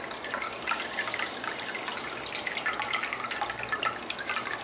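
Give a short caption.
Thin stream of water falling into a shallow ceramic basin of water: a steady trickle of small drips and splashes.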